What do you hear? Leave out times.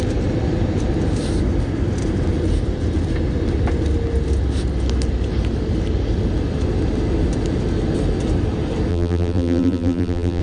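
Steady low rumble of a jet airliner's engines and airflow on final approach, heard inside the cabin from a window seat over the wing.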